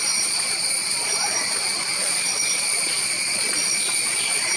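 Steady chorus of insects, several high-pitched drones held level throughout, with a short high chirp repeating about once a second.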